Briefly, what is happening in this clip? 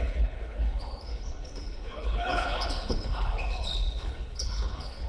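Basketball being dribbled on a hardwood gym floor amid echoing crowd chatter and sneaker noise in a large hall.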